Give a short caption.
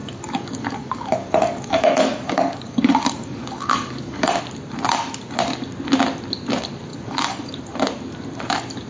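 Biting and chewing a dry chunk of koksol clay.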